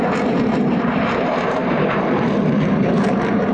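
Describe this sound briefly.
A single-engine F-16 fighter jet flying a display routine overhead, its engine noise loud and unbroken. The pitch of the jet's note slides down and up as the aircraft passes and turns.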